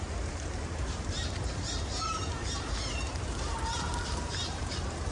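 A songbird calling a quick series of high, downward-sweeping chirps, from about a second in to near five seconds, over a steady low rumble.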